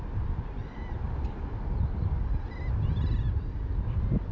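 Wind buffeting the microphone, with a few short, arching calls of seabirds over it: one about a second in and a cluster around three seconds in.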